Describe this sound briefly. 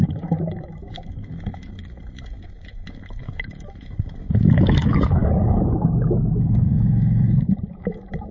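Diver breathing underwater through a Blu3 Nomad surface-supplied regulator.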